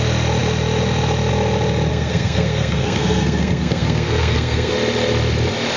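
Hand-held electric power saw running steadily as it cuts through a wooden board, its motor note shifting slightly near the end.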